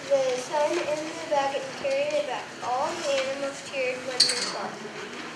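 A child's high voice speaking in short phrases, reading lines aloud, with a brief click a little before the end.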